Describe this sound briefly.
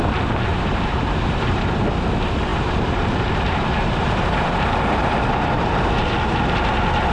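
Steady road noise from a vehicle travelling along a highway: a dense low rumble of wind on the microphone and tyres on asphalt, with a faint engine hum whose pitch drifts up and down.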